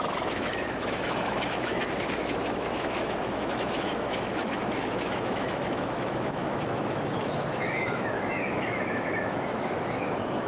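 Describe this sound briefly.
Outdoor river ambience: a steady rush of flowing water.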